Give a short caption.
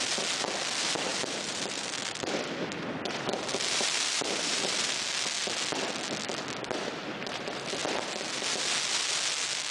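Consumer aerial fireworks going off in rapid succession.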